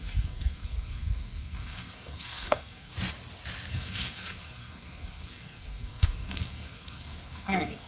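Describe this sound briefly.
Soft handling noises as a snake plant's root ball is pulled apart and its pot is moved.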